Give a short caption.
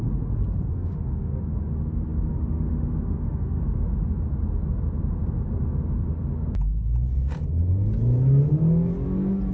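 Honda Civic Type R FL5's turbocharged 2.0-litre four-cylinder engine and resonator-deleted exhaust, heard inside the cabin with the windows closed. It holds a steady low-rpm note while cruising, and in between its pitch climbs under acceleration and falls back several times.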